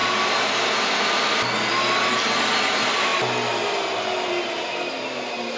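Chicago Electric bench table saw switched on, its motor whine rising as the blade spins up. From about one to three seconds in, the blade rips a thin test strip from a wooden block. Then the saw is switched off and its whine slowly falls as the blade coasts down.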